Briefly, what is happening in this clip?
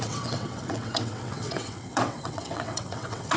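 Hands handling wires and small plastic connectors while fitting a refrigerator's defrost bimetal thermostat and thermal fuse.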